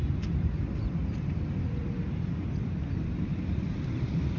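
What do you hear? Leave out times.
Outdoor city-park ambience: a steady low rumble of distant traffic.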